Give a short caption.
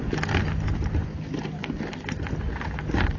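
Mobility scooter rolling along a wooden pier deck.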